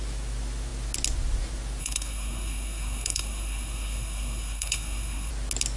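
Computer mouse button clicked five times, each click a quick press-and-release double tick, over a low steady electrical hum.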